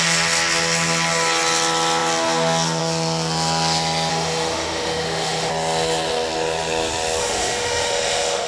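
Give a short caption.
Lazair ultralight's twin single-cylinder two-stroke engines running as the plane takes off and climbs out, with their propellers.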